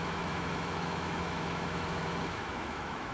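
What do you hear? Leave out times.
2006 Fiat Grande Punto 1.4's four-cylinder petrol engine, heard from inside the cabin while driving.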